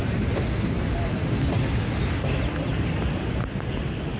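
Passenger train running along the track, heard from on board: a steady low rumble of wheels on rails, with a few sharp clicks over the course of the few seconds.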